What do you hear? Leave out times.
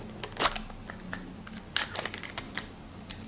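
Foil lid being peeled off a plastic yogurt cup.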